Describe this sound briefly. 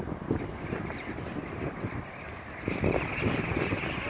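Wind buffeting the microphone in uneven gusts.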